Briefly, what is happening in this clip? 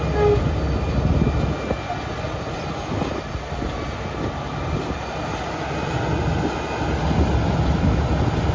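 Sugarcane-train diesel locomotive Tully-3 running slowly past close by with its cane bins: a steady, heavy engine rumble mixed with rolling wheel and wagon noise.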